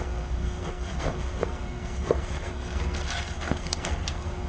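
Knife scoring down through layers of unbaked phyllo in a baklava pan: faint, scattered ticks and scrapes of the blade, over a low steady hum.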